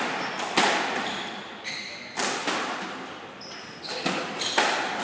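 Squash rally: the ball cracks off racquet strings and court walls in sharp knocks about a second apart, each ringing briefly in the court, with short high squeaks of court shoes on the wooden floor between hits.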